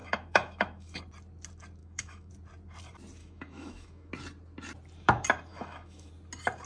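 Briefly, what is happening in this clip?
Kitchen utensils clinking and tapping against dishes, in irregular sharp knocks, some in quick clusters, with a couple of brief rustles, over a steady low hum.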